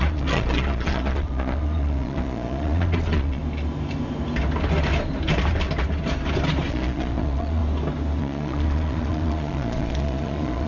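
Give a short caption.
Bobcat E45 mini excavator's diesel engine running steadily under load, with a whine that wavers as the boom and bucket work. Irregular clanks and scrapes of the steel bucket digging into rock and stone throughout.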